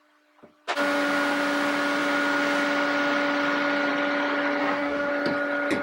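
Workshop machine motor running steadily, a hum with a hiss over it, cutting in suddenly about half a second in. Two light knocks of wood being handled come shortly before the end.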